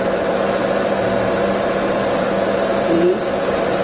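Metal lathe running with a steady hum while its cutting tool chamfers the end of a spinning steel shaft. A short rising squeal about three seconds in.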